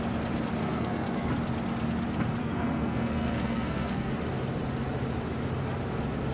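Car ferry Loch Shira's engines running steadily: a constant drone with a thin high whine over it, and a steady rush of noise across the open deck.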